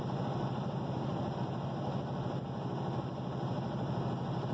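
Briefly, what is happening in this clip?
Steady engine and road noise heard inside a moving vehicle at highway speed.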